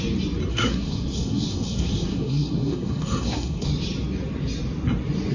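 Close-up eating sounds: biting into and chewing a fried pork chop held in the hands. A sharp tap comes about a second in, over a steady low hum.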